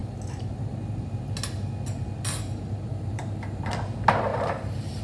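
Light clicks and clinks of lab glassware and a bottle cap being handled, a few scattered taps with the loudest a sharp knock about three and a half seconds in, over a steady low room hum.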